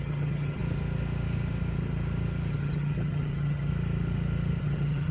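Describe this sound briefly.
Engine of the vehicle carrying the camera running steadily at cruising speed, a constant low drone with no change in pace.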